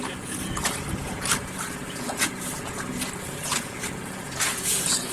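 Wind buffeting the microphone over the rush of water along the hull of a small sailboat under way, with repeated short splashes of water against the hull.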